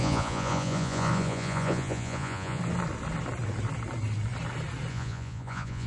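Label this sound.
ATV engine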